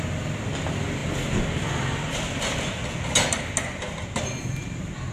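Glass door of a heater booth being handled: a run of sharp clicks and knocks from the handle and latch midway through, the loudest about three seconds in, over a steady low noise.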